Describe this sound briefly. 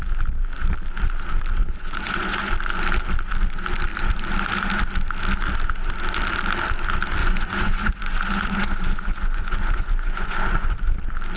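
Loud, steady rush of wind over a GoPro Hero 3 at super-G racing speed, with low buffeting on the microphone, mixed with the skis running over hard-packed snow.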